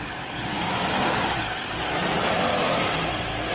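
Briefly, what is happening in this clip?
Off-road 4x4 truck engine revving hard under load, its pitch rising and falling repeatedly, as it strains to climb a steep trail.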